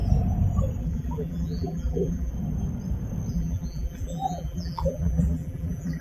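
Small birds chirping in short, high notes, about two a second, over a low steady background rumble.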